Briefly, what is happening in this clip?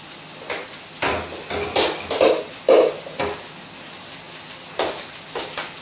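Mung bean pancake sizzling in a frying pan on the gas hob, a faint steady hiss, with scattered short knocks and taps over it.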